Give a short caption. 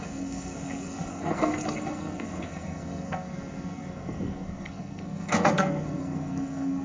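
Sany crawler excavator's diesel engine running steadily as it digs, with the bucket scraping and knocking into dry soil: four loud knocks spread through, among smaller scrapes.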